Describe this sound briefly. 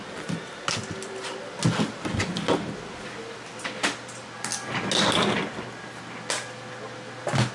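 Trading cards and hard plastic card holders being handled on a table: scattered light clicks and taps with a few short rustles, over a low steady hum.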